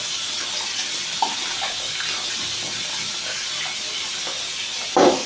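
Raw chicken wings being washed by hand in water in a metal bowl: water sloshing and splashing over a steady hiss, with a sharp clank of the bowl about five seconds in and two lighter knocks after it.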